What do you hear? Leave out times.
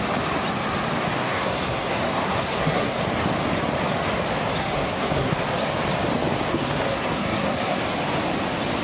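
Surf breaking and washing over rocks below a sea cliff, a loud steady rush.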